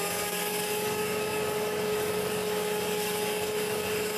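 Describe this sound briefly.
Skid-steer loader's diesel engine running, its speed stepping up and down a few times.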